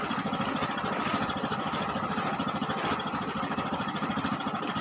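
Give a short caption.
An engine running steadily.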